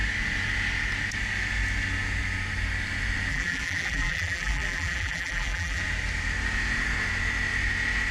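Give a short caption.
Snowmobile engine running steadily at cruising speed across open snow.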